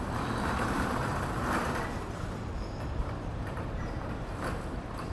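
Road traffic noise on a city street, with one vehicle passing and swelling up then fading in the first two seconds.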